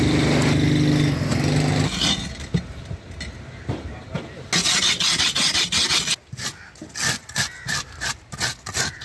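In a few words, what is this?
knife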